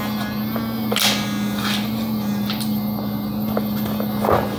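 Battery-powered electric toothbrush switched on and running: a steady low buzz from its vibrating motor. Two brief knocks, about a second in and near the end.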